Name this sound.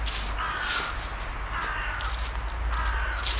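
bird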